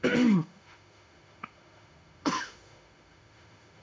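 A woman clears her throat just after the start, then gives one short, sharp cough about two and a half seconds in.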